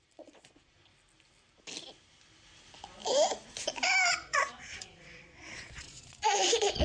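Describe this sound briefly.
A young child laughing and babbling in several short bursts.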